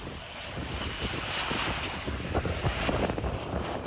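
Airliner's engine noise rising to a peak about midway as the aircraft passes on the runway, over heavy gusting wind on the microphone.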